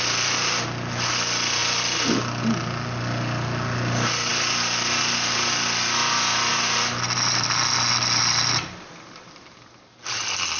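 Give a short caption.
Electric bench motor driving a flap sanding wheel, humming steadily, with the loud hiss of a carved wooden figure pressed against the spinning abrasive flaps. The hiss breaks off for short moments as the carving is lifted away.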